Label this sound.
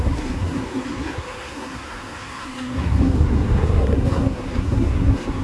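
wind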